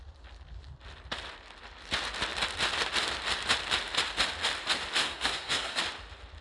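Thin plastic tarp, a cut-up mattress cover, crinkling loudly as a hand pushes and shakes it from underneath, about four rustles a second for some four seconds, starting about one and a half seconds in. Wind buffets the microphone.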